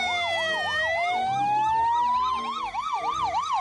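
Two ambulance sirens sounding together. One sweeps slowly down and back up in a long wail, while the other warbles rapidly up and down about three times a second.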